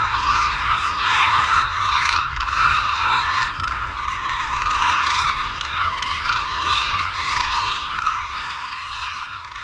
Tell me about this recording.
Arasaki Crane Centre ... calls and flight calls from white naped cranes and hooded cranes ... Telinga ProDAT 5 to Sony Minidisk ... wheezing whistles from young birds ...